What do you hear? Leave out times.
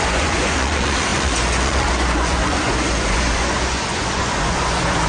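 City street traffic noise.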